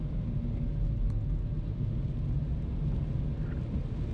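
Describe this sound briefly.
Steady engine and road rumble inside a moving car's cabin, its tyres running on a rain-wet road.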